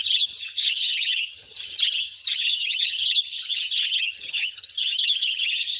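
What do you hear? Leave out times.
A flock of budgerigars chattering: many birds' warbles and short chirps overlap in a dense, high-pitched chatter with only brief lulls.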